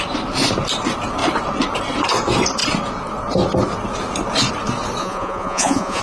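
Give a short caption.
A person eating close to the microphone: chewing with mouth smacks, and chopsticks now and then clicking against the dishes, scattered at irregular intervals over a steady faint background hum.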